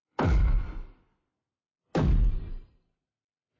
Magic Impact
impact, magi